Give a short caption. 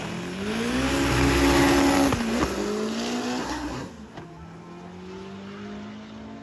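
Drag race car engine held at high revs at the starting line, its pitch wavering up and down.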